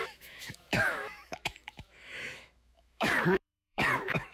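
A person coughing hard, about four harsh, voiced coughs, the loudest about three seconds in: a performed sick cough.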